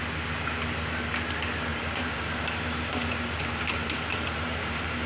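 Light metallic clicks and taps, a handful at irregular intervals, as a steel gear and collar are worked by hand onto a shaft in a tractor gearbox housing. A steady low hum sits underneath.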